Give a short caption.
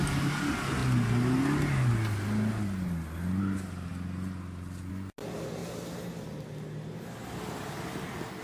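Nissan Patrol Y61 4x4 engine pulling up a steep dirt forest track.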